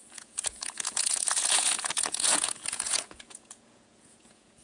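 Crinkly plastic wrapping being handled. A dense run of crackling starts about a second in and stops after about two seconds, with a few light clicks around it.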